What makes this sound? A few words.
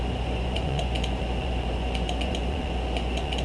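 computer mouse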